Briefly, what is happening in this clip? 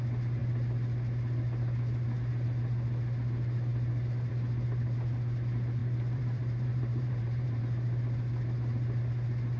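KitchenAid washing machine running with a steady low motor hum that holds unchanged, with no rhythm or pauses.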